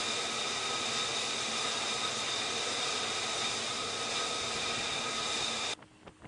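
Jet engine running steadily on a carrier flight deck, a loud roar with a constant high whine. About five and a half seconds in it cuts off abruptly, giving way to wind buffeting the microphone.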